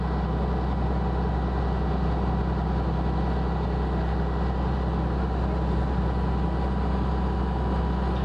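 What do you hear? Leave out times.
An engine running steadily at idle: a constant low hum with a few faint, thin steady tones above it.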